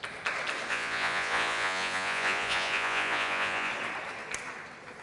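Audience applauding: a round of many hands clapping that starts suddenly, holds, and fades away near the end.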